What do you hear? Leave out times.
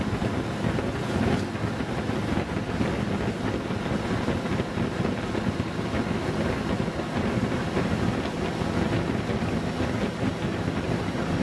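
Honda Gold Wing GL1800's flat-six engine running steadily at cruising speed, heard from the rider's seat under a constant rush of wind over the microphone.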